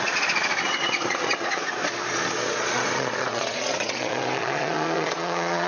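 Mitsubishi Lancer Evolution rally car's turbocharged four-cylinder engine under hard racing use. It opens with a dense burst of sharp crackles, then from about two seconds in the engine pulls under load, its revs climbing steadily.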